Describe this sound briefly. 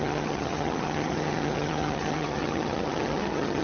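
Go-kart engine heard onboard at racing speed, its pitch rising and falling again and again as the throttle opens and closes through the corners, over a steady hiss of wind and road noise.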